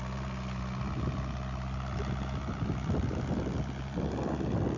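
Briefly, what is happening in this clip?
Homemade tractor's engine running steadily under load as it tows a trailer and a car through mud.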